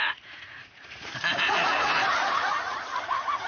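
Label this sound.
laughter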